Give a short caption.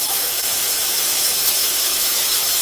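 Bathroom sink faucet running steadily into the basin while makeup sponges are squeezed and rubbed under the stream.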